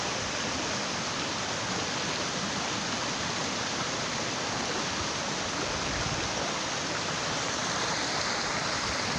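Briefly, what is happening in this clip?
Water overflowing a concrete dam spillway and pouring down its face: a steady, even rush of falling water.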